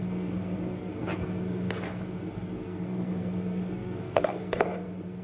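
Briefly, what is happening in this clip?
A steady low machine hum with a few held tones, over which come scattered light knocks and clicks of food and a plate being handled while a tortilla wrap is filled and folded.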